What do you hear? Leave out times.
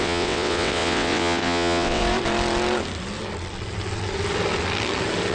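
Demolition-derby pickup truck engines revving hard, the pitch rising and wavering as they push.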